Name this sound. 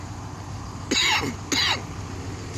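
cough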